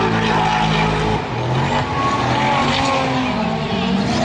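Drifting cars on the circuit, their engines revving up and down with tyres squealing.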